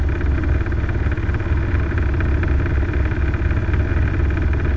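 Robinson R22 helicopter in flight, heard from inside the cabin: a steady drone of the piston engine and two-blade main rotor, with an even low throb.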